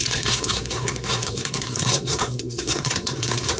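Clear cellophane packets of paper embellishments crinkling and crackling in the hands as they are pushed into a papercraft shelf, with irregular small clicks and rustles. A steady low hum lies underneath.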